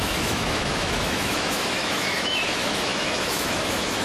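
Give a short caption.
Steady outdoor ambience, a soft even hiss, with a few faint bird chirps.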